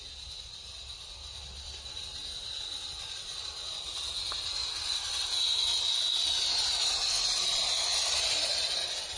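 A 16mm-scale live-steam model locomotive hissing steam as it runs with its train, getting steadily louder as it comes close over the bridge, then cutting off suddenly at the end.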